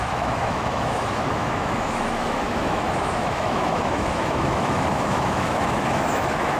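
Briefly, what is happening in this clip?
Road traffic.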